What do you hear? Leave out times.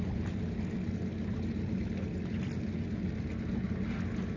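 A boat's engine drones steadily at a low pitch, with light water and wind noise over it.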